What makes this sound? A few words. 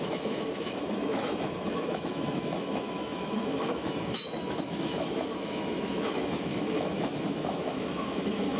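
train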